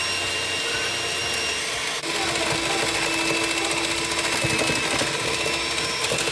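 Electric hand mixer running with a steady motor whine, its beaters working butter and sugar in a stainless steel bowl. The hum shifts slightly about one and a half seconds in.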